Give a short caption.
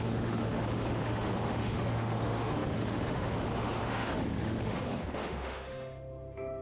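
Single-engine propeller plane droning steadily from inside the cabin, with wind rushing through the open jump door.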